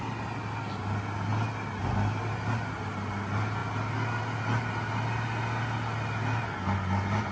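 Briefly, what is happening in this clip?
Diesel engine of an Isuzu dump truck pulling hard under heavy load as the truck grinds forward through deep mud.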